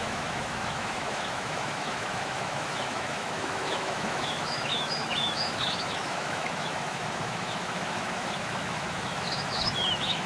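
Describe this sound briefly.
Outdoor ambience: a steady rushing hiss.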